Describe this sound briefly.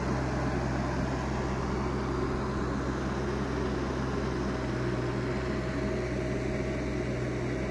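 JCB 16C-1 mini digger's Perkins diesel engine running just after starting.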